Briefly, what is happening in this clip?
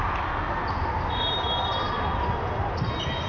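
A ball bouncing a few times on a hardwood gym floor, over a steady din of voices and movement in a large echoing sports hall.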